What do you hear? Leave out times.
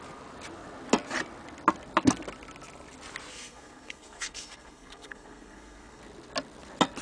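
Irregular metallic clicks and knocks from an antique hand-crank sewing machine's mechanism as it is handled.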